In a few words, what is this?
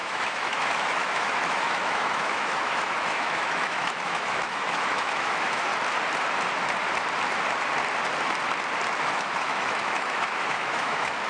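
applause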